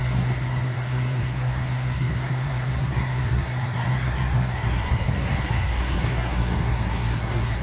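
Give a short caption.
Cessna 172's piston engine and propeller droning steadily at reduced power on final approach, heard inside the cabin with airflow noise.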